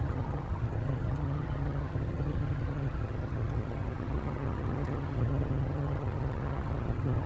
Wesel, Deutschland - Wesel, underneath rhine bridge
Underneath the Rhine bridge at Wesel. The sounds of cars crossing the bridge and resonating in the big metall bridge architecture. Second recording with wind protection.
soundmap d - social ambiences and topographic field recordings